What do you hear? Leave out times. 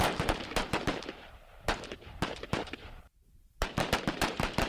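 Several AR-15-style carbines firing rapid, overlapping shots.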